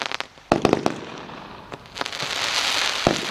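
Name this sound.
fireworks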